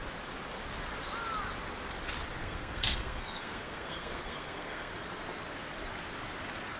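Outdoor ambience: a steady low rumble with a few short bird chirps and whistles, and a handful of sharp clicks about one and a half to three seconds in.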